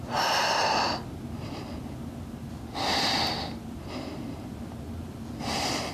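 A woman breathing out hard three times, a couple of seconds apart, each breath about a second long and the first the loudest. It is one effortful exhale for each leg lift in a kneeling leg-circle exercise.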